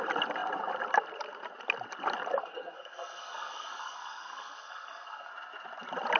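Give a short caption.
Scuba diver breathing through a regulator underwater.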